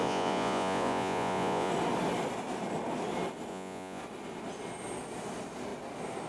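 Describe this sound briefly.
MARTA rapid transit train pulling out of an underground station platform, its cars running past with a steady, loud rumble.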